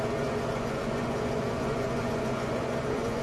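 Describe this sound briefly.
Ceiling light-and-fan combo unit running: a steady motor hum with a constant whir of air.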